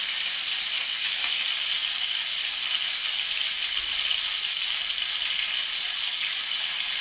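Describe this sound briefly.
Whole cencaru (torpedo scad) frying in hot oil in a pan.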